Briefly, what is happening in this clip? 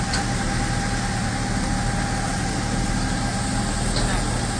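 A vehicle engine idling steadily with a low hum, mixed with the hiss of a water hose spraying.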